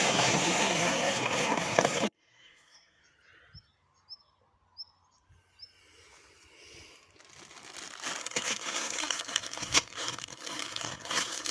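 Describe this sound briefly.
Plastic snack packets crinkling and tearing as they are opened, and thin salted pretzel sticks clattering onto a plate.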